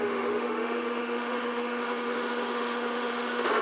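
Stand mixer motor running steadily with its whisk attachment beating cold heavy cream in a glass bowl, whipping it towards soft peaks. The sound grows a little louder and brighter near the end.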